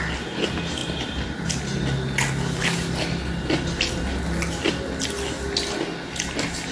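Close-miked chewing of a mouthful of rice and fish curry, with irregular sharp mouth clicks, and fingers mixing rice on the plate.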